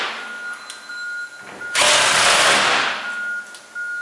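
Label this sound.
cordless drill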